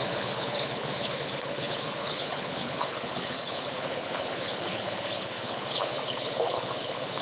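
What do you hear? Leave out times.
Harley-Davidson Road King's V-twin engine running at low speed some way off, under a steady hiss, with small clicks.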